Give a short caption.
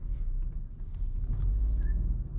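In-cabin engine and road rumble of a BMW 2 Series Active Tourer (F45) with a 1.5-litre petrol engine, driving at city speeds.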